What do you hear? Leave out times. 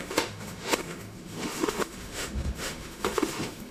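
Plastic bag crinkling and a cardboard box rustling as a plastic-wrapped part is pushed back into the box and the flaps are folded shut. It comes as a string of irregular crackles and sharp taps.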